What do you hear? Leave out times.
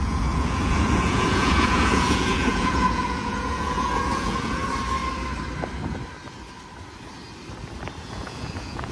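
Loaded BNSF double-stack freight train passing close by at speed.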